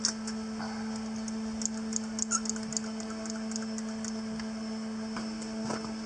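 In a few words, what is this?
motor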